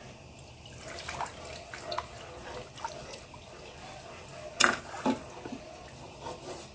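Wooden spoon stirring a thick milk-and-roux sauce in a frying pan, breaking up lumps: wet sloshing and scraping, with scattered light clicks and two sharper knocks of the spoon on the pan about four and a half seconds in.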